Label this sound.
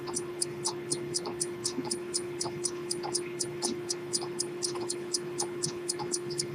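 pocket watch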